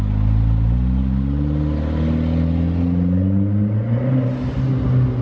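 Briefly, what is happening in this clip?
Mitsubishi Lancer Ralliart's turbocharged four-cylinder engine heard from inside the cabin as the car pulls away.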